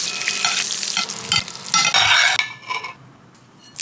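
Butter and yuzu juice sizzling in a hot pan, with a few sharp metal clinks and taps. The sizzle dies down about two-thirds of the way in.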